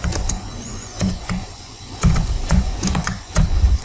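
Typing on a computer keyboard: irregular key clicks in short runs, with pauses between them.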